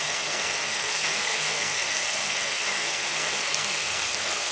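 Sliced onions, tomatoes and green chillies frying in oil in a pan, a steady sizzle.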